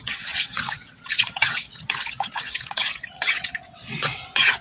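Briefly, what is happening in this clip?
Water poured from a bowl into a wok of simmering brinjal and dry-fish curry, splashing and dripping in irregular bursts.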